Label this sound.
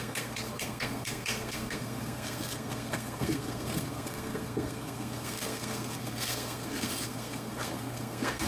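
hands patting dough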